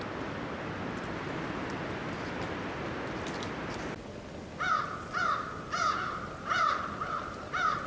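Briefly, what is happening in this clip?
A steady hiss.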